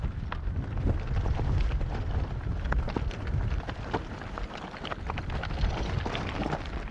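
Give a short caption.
Mondraker Crafty R 29 e-mountain bike being ridden over a rough track: a constant, irregular crackle and rattle of the tyres and bike over stones, under a low wind rumble on the microphone.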